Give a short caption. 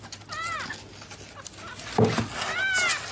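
A kitten mewing: a series of short, high-pitched mews that rise and fall. Two thumps are heard in between.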